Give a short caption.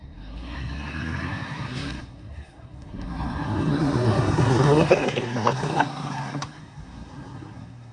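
Compact sedan driven flat out on a dirt trail.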